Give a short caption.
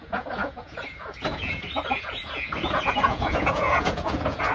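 Desi chickens clucking: a rapid, continuous run of clucks with a few louder calls standing out.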